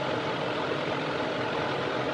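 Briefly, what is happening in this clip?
Steady mechanical hum of a running fan, even throughout.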